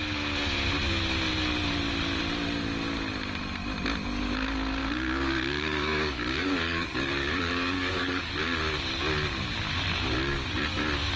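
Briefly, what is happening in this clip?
A Yamaha YFZ450 sport quad's single-cylinder four-stroke engine under hard riding, revving up and falling back again and again as it accelerates, shifts and backs off for the track, heard close from the rider's helmet camera over wind noise.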